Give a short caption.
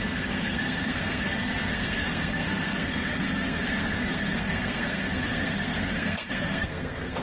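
Wheat straw baling press running steadily, with a constant hum and whine.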